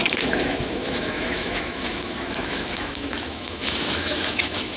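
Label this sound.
treat bag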